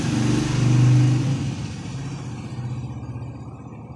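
An engine's hum, swelling to its loudest about a second in and then fading, cut off abruptly near the end.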